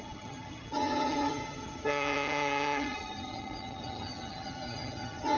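Vande Bharat train's horn sounding: a short blast about half a second in, a longer one about one and a half seconds in, and a brief toot near the end, over the low steady rumble of the train rolling past.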